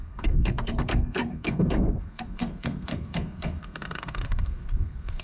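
A wrench clicking and clinking against the steel injector line fittings of a Cummins diesel as a stuck line is worked loose: a quick irregular series of sharp metallic clicks with a slight ring, then a brief fast rattle, then two more clicks near the end.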